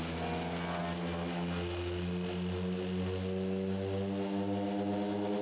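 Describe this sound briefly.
Cockpit sound of a de Havilland Canada DHC-6-300 Twin Otter's two Pratt & Whitney Canada PT6A turboprops as the power levers are advanced on the runway.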